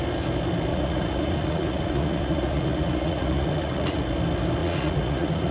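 A steady mechanical hum, even in level throughout, with a few faint light clicks scattered through it.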